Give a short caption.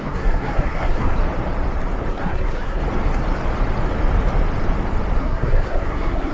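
Steady outdoor rushing noise, heaviest in the low end, with a constantly flickering level and no clear events.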